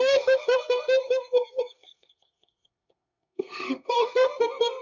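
A man laughing hard in rapid, high-pitched bursts, about six a second. The laughter goes silent for about a second and a half in the middle, then starts up again.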